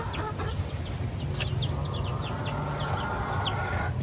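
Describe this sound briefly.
Backyard chickens calling: two long drawn-out calls that rise in pitch.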